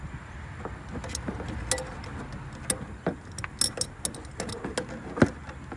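Pliers clicking and scraping against a metal hose clamp on a radiator hose, a string of sharp, irregular metallic clinks with the loudest near the middle and near the end.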